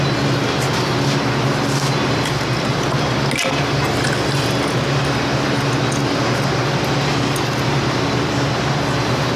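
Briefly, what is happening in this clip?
A steady low mechanical hum.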